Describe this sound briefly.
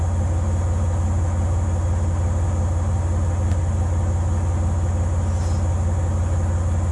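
An engine running steadily at idle, a loud low hum that does not change.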